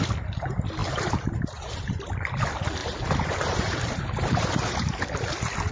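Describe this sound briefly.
Shallow brook running over a bed of stones and gravel, a steady rushing noise.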